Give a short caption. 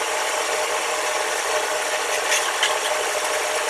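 Brushing, wiping and scraping on a stainless-steel wok range and its burner rings, with scattered sharp clicks and metal clatter, over a steady machine hum.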